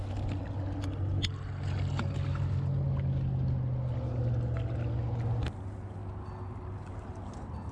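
A low, steady motor drone that drops off abruptly about five and a half seconds in, with scattered small clicks over it.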